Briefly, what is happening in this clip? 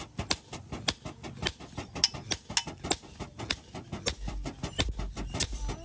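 Hand hammer forging a red-hot steel knife blade on a small post anvil.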